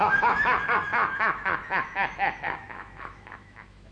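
A person laughing in a long run of even 'ha-ha' pulses, about five a second, dying away near the end.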